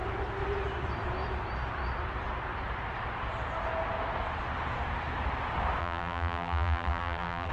Büchelstraße, Bonn, Alemania - The Edge
Nordrhein-Westfalen, Deutschland, 14 June 2021